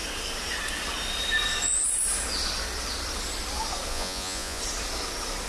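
Forest and jungle ambience: a steady background hiss with faint, scattered bird calls. One loud, high chirp about one and a half seconds in.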